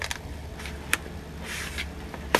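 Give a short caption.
Soft rustling and scraping of a vinyl LP's paper and plastic sleeves being handled.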